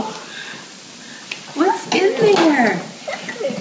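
A toddler vocalizing without words for about a second, its pitch gliding down, with a couple of light clicks mixed in.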